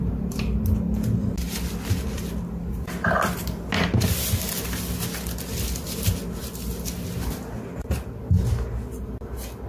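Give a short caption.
Hands handling packing materials: plastic bubble wrap crinkling and rustling, and a cardboard box being moved about, with a few sharp knocks on the desk.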